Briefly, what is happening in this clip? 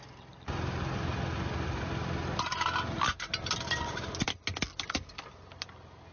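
Car tyre rolling over bead-filled plastic bottles on tarmac: a steady rumble of the tyre.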